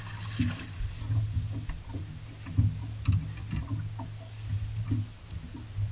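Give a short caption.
Knocks and thumps on a bass boat's deck and hull over a steady low rumble.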